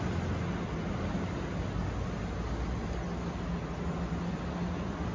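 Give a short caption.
Steady rumble of city street traffic, with a low engine hum running under it.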